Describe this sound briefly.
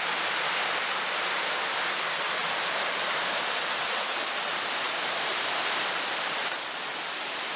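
Water of a waterfall cascading over sandstone rocks: a loud, steady rush.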